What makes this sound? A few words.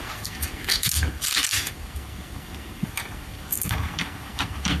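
massage stones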